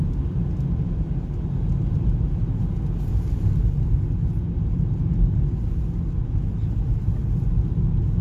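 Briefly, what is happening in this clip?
Steady low rumble of a car's engine and tyres, heard from inside the cabin while cruising along a country road.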